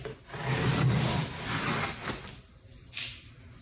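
Box cutter slicing along the packing-tape seam of a cardboard box, a scratchy tearing run of about two seconds, followed by a single short sharp sound of the box being handled near the end.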